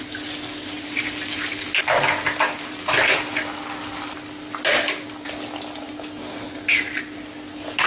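Eggs being cracked with a knife and dropped one by one into hot oil in a frying pan: a sharp tap on the shell every couple of seconds, each followed by a short wet splash and sizzle as the egg lands.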